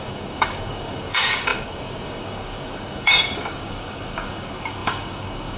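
A steel spoon clinking and knocking against a glass mixing bowl while dry flour is stirred. Two louder ringing clinks come about one and three seconds in, among a few lighter taps.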